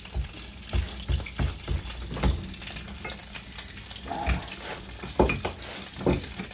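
Fried pies made from canned-biscuit dough sizzling in a pan of hot grease: a steady crackling hiss with small pops, plus a few soft knocks.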